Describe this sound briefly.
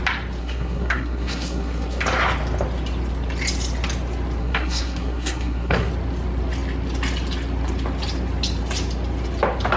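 Hands handling and rubbing raw chicken pieces in a bowl in a stainless steel sink as they are cleaned with vinegar and citrus, giving irregular small clicks and knocks against the bowl and sink. A steady low hum runs underneath.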